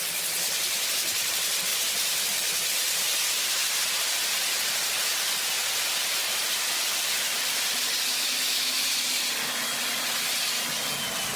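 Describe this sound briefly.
Top fuel dragster's supercharged nitromethane-burning Hemi V8 running during a pit warm-up: a loud, steady, crackling racket.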